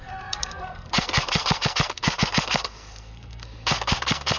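Airsoft electric rifle firing on full auto: a long burst of rapid, evenly spaced shots, a pause of about a second, then a shorter burst near the end.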